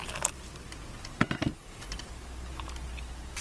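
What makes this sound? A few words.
water pouring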